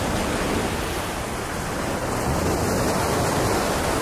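Small surf breaking and washing up a sandy beach, with some wind on the microphone; the wash grows a little louder about three seconds in.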